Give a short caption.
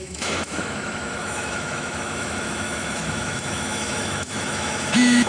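A steady mechanical hum, like a motor running nearby.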